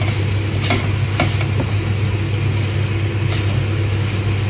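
Finely chopped onions and cumin seeds sizzling in olive oil in a stainless steel pot while a wooden spoon stirs them, knocking and scraping against the pot a few times. A steady low hum runs underneath.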